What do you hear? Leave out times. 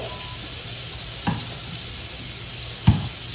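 Kitchen faucet running a thin, steady stream into a stainless steel sink, with a few short knocks from things being handled.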